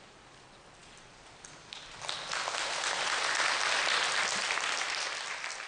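Audience applauding after a brief quiet, starting a little over one and a half seconds in, building quickly and then fading out near the end.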